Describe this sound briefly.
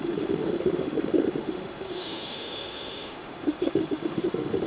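Scuba diver breathing through a regulator underwater.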